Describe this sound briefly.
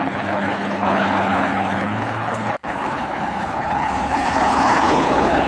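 Heavy diesel trucks passing close by. First a rear-loader garbage truck's engine runs steadily as it goes past and away.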